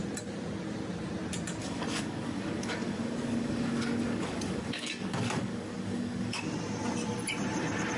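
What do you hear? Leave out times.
Metal lathe running with a truck drop spindle spinning in its chuck, coming up to speed.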